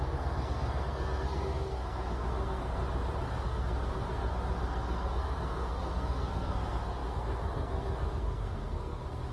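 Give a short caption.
Small ferry boat's engine running steadily underway, a deep drone with an even hiss of water and wind over it.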